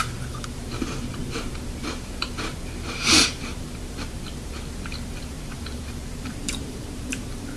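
A person chewing a crisp butter cookie close to the microphone: faint, scattered crunchy clicks, with one brief louder noise about three seconds in.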